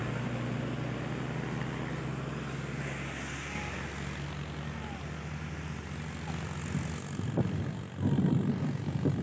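Mahindra Arjun 605 tractor's four-cylinder diesel engine running under load as it pulls two trailers heaped with sugarcane, its steady hum fading as it moves away. From about seven and a half seconds in, a series of muffled thumps.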